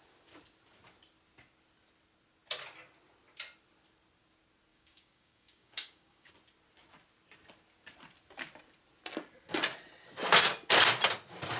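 Workshop handling sounds of hand tools and transmission parts: scattered single knocks and clicks, then a louder stretch of clattering from about nine and a half seconds in to near the end.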